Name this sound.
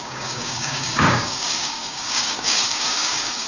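rustling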